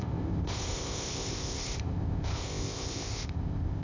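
Airbrush spraying paint onto a crankbait in a steady hiss, which cuts out briefly three times as the trigger is let off, over a steady low hum.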